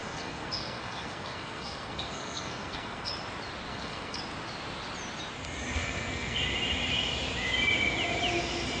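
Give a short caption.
Tropical forest ambience.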